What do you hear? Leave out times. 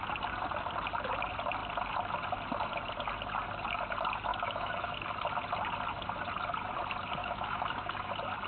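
Water trickling and splashing steadily.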